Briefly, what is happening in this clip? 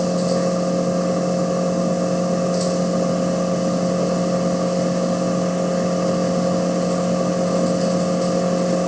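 Steady background hum of room and equipment noise.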